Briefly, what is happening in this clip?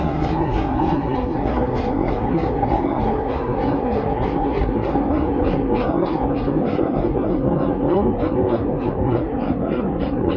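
Coaches rumbling past close by.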